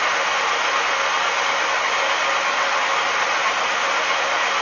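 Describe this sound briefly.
Bridgeport milling machine running steadily, its motor and spindle turning at constant speed.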